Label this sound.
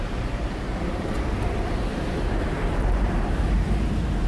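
wind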